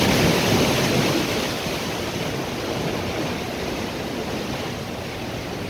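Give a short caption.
Gusty wind rushing over the microphone.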